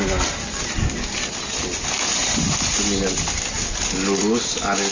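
Pigeons cooing in several short, low phrases, with the crinkle of a plastic bag being handled.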